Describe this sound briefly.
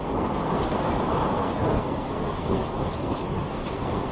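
Wind buffeting the microphone of a camera carried on a moving bicycle.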